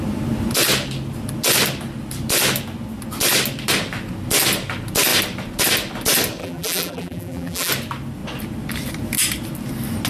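WE Hi-Capa 5.1 gas blowback airsoft pistol firing about a dozen single shots, spaced roughly half a second to a second apart.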